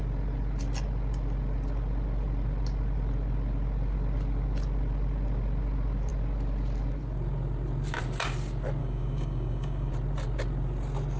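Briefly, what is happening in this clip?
Steady low background hum.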